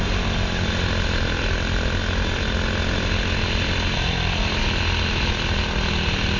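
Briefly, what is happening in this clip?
Racing kart engine running hard. Its pitch drops and climbs back up several times, as when the kart lifts off for corners and accelerates out again.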